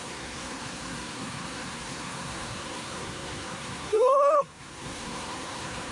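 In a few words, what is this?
waterfall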